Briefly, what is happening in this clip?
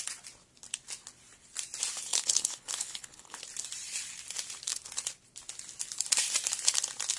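Small plastic bags of diamond-painting drills crinkling as they are handled and turned over.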